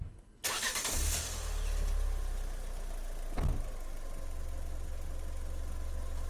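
Fiat 500 petrol engine started: a brief crank, then it catches and settles into a steady idle. A single sharp knock about three and a half seconds in.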